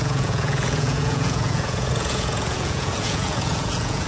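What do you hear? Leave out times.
Steady low rumble of road traffic.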